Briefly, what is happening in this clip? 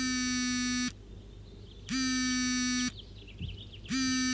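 Telephone ringback tone while a call connects.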